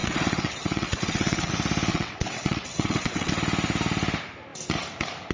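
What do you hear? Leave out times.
Machine gun firing blanks in long, very rapid bursts with short breaks.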